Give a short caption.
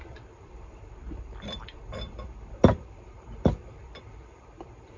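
Computer mouse clicking.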